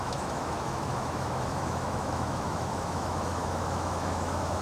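Steady outdoor background noise: a low hum under a broad hiss, with a few sharp clicks about four and a half seconds in.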